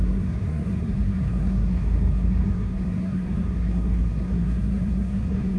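A vehicle engine running at a steady speed: a constant hum over a low rumble, with no change in pitch.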